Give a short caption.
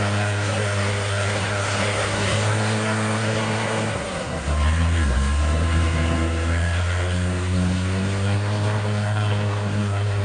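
Komatsu D37E crawler dozer's diesel engine running under load, its pitch dropping and recovering several times as it pushes dirt with the blade and moves on its tracks.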